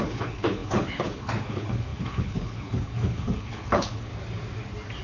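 A paint roller and roller tray being worked as black coating is rolled onto a boat hull: light scraping and rolling with a few sharp clicks, the loudest about three and a half seconds in, over a steady low hum.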